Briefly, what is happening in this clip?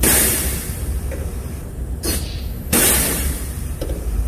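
Pneumatic rivet gun on an air hose setting 3/16-inch rivets.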